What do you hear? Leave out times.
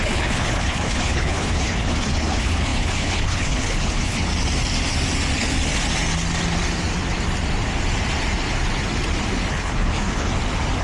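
Midtown street traffic: cars, trucks and buses passing with engine rumble and a steady hiss of tyres on wet pavement.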